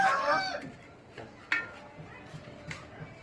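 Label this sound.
hammer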